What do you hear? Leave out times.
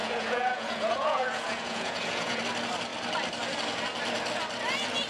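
Pulling tractor's engine running steadily at low speed while the tractor takes up the sled before a pull, with a voice talking over it.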